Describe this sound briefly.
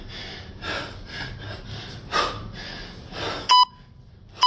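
Hard, rhythmic breathing from kettlebell snatches.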